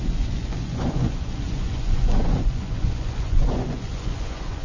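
Heavy rain beating on a car's roof and windshield, heard from inside the cabin, with the windshield wipers on high sweeping about every second and a half.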